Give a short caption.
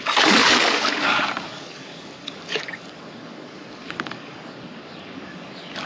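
A big hooked fish, which the angler takes for a buffalo, splashing at the water's surface beside a kayak.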